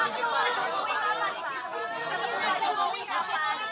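A crowd of people talking over one another at close range: dense, overlapping chatter.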